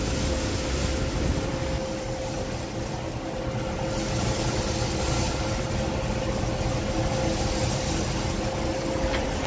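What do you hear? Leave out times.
Combine harvester running steadily under load while harvesting soybeans, heard from inside the cab: an even engine and machinery rumble with a steady whine held throughout.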